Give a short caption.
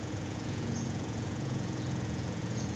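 Outdoor ambience: a steady low rumble under scattered short, high ticks and chirps from small creatures.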